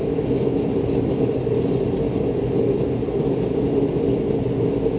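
Foundry furnace burner running with a steady, loud roar.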